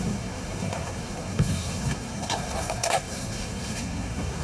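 Steady noodle-shop background noise, with a couple of short clinks of chopsticks and bowls about two and a half and three seconds in.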